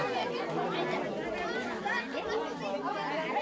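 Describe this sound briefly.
Many people chatting at once, overlapping voices with no single clear speaker.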